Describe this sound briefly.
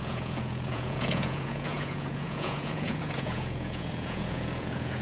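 Mini excavator's diesel engine running steadily.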